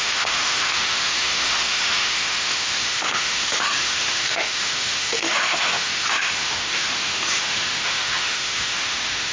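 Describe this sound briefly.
Mixed pork offal sizzling on a large flat steel griddle while metal spatulas scrape and turn it, with clusters of sharp scrapes and clinks over the steady sizzle.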